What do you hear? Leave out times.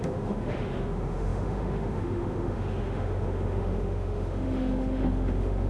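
Lorry engine running inside the cab while the truck drives slowly: a steady low drone.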